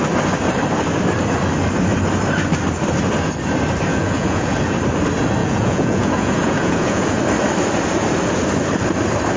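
Freight train of covered hoppers and tank cars rolling past at close range: a steady, loud noise of cars and wheels running over the rails.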